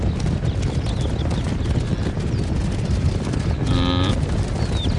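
Wildebeest herd galloping, a steady low rumble of many hooves, with one short, moo-like grunt from a wildebeest about four seconds in.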